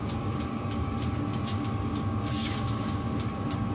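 Steady low hum of the diesel heater running in the ice shack, with faint rapid regular ticking and a brief rustle about two and a half seconds in.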